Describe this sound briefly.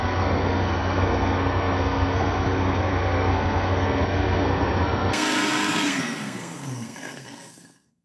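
Countertop blender motor running at full speed, chopping a whole green pepper, with scattered clicks of the pieces against the jar.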